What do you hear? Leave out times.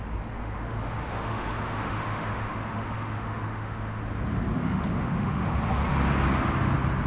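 Road traffic.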